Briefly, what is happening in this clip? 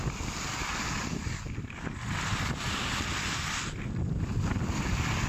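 Wind rushing over the microphone of a camera carried by a moving skier, with the hiss of skis scraping over groomed piste snow.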